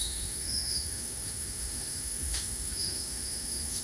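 Crickets and other insects chirring steadily on one high pitch, with a few short, fainter whistled notes a little lower.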